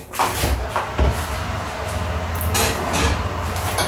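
Metal bundt cake pan being put into an oven: faint handling knocks, with a low knock about a second in and a brief scrape near three seconds.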